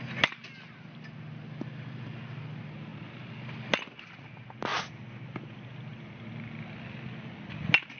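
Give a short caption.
A baseball bat hitting balls.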